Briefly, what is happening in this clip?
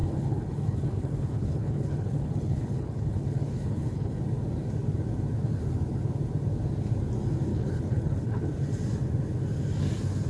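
Steady low rumble inside a car cabin while the car idles at a red light.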